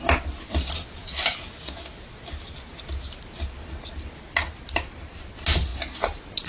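A bone folder scraping and pressing along folds in a sheet of scrapbooking paper to crease them, with faint paper rustling and light taps. One sharp click about two-thirds of the way through is the loudest sound.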